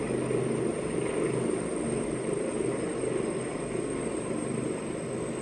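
A helicopter's rotor and engines running steadily as it hovers low and sets down on a helideck, with a thin high whine over the rotor noise.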